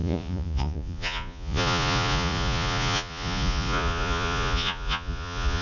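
Petrol pump nozzle dispensing fuel into a motorcycle's tank: a steady rush of flowing fuel over the pump's hum. It breaks off briefly about three seconds in, then runs on, with a few sharp clicks along the way.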